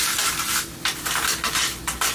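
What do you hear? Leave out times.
Caramel rice crisps crushed and crumbled between the hands, with crumbs dropping into a plastic tray.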